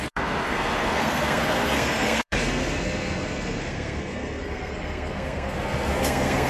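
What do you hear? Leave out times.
Road traffic noise from passing cars, in short edited clips.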